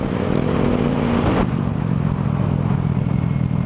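Honda Click scooter's single-cylinder engine running under way through a loud aftermarket Akrapovic muffler with the dB killer baffle removed, giving a steady low exhaust note. A louder rush of noise sits over it for the first second and a half, then cuts off suddenly.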